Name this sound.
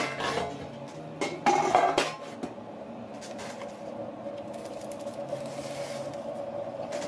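baking tray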